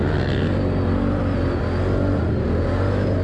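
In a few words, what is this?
ATV engine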